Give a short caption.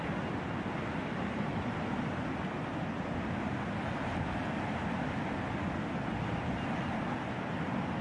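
Floodwater in a swollen river rushing past, a loud steady wash of moving water.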